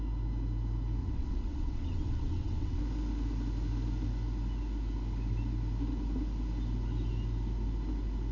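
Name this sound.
hum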